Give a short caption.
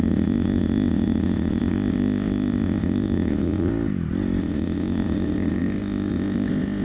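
Small motorbike engine running under riding load, with long steady stretches broken several times by the engine revving up and dropping back as the throttle is opened and closed.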